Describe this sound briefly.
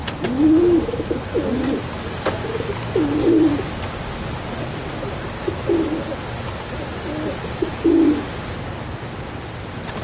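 Domestic pigeons cooing.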